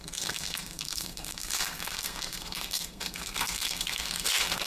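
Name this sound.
pack wrapper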